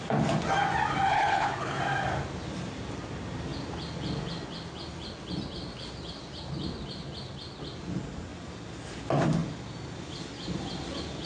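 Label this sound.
rooster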